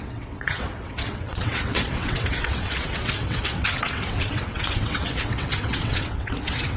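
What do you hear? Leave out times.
Five-week-old puppies scrabbling and shuffling about on crumpled paper and puppy pads, a steady run of irregular rustles, crinkles and light paw taps.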